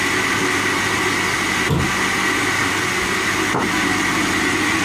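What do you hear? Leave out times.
Countertop jug blender running steadily with a whine, blending liquid.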